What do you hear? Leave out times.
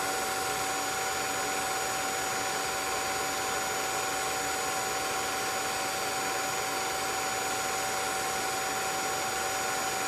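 16mm film projector running: a steady mechanical whir with several constant whining tones, unchanging throughout.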